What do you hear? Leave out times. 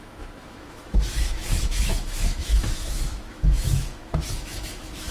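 Cardboard trading-card boxes handled and clear shrink-wrap plastic crinkling and tearing as the boxes are unwrapped.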